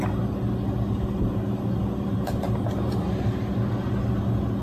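Steady low room hum with a few faint light clicks as two phones are handled and set against each other.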